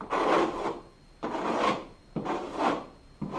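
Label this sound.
drywall knife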